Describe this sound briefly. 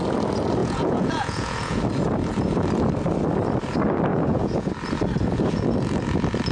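An engine running steadily, with people talking over it.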